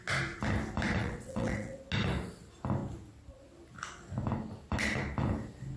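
Knife sawing through the baked brisée crust of a vegetable savory tart with a sesame-seed rim, giving a series of short crunching strokes. The strokes come irregularly, roughly two a second, with louder ones about one and a half seconds in and again about four and a half seconds in.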